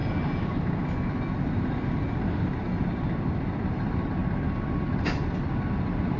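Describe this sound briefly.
Steady low rumble of a moored ferry's machinery and funnel exhaust, with a faint even hum on top.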